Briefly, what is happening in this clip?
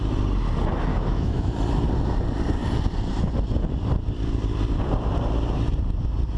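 Suzuki GSX-R1000 inline-four running at low revs as the bike rolls slowly. The engine note falls and settles into a steady low-speed run.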